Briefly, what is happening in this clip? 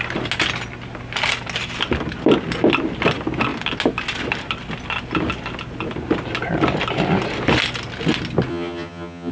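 A cardboard shipping box being opened by hand: packing tape and plastic wrap torn and crinkled, cardboard flaps scraped and knocked, with many sharp clicks.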